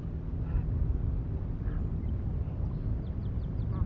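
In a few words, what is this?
birds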